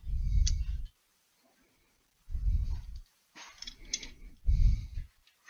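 Light clicks and taps of small metal parts as a black metal bracket, small screws and a screwdriver are handled and fitted together. Three low, muffled thuds come in between, the loudest sounds.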